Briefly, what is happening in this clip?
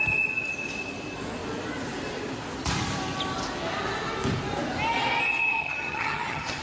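Volleyball being struck in an indoor gym: sharp slaps of serves and passes, with shouting voices of players and spectators. Four short whistle blasts, the referee's signal to serve.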